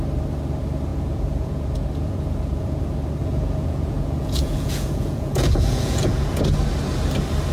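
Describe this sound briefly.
Car idling while stopped, heard from inside the cabin as a steady low hum.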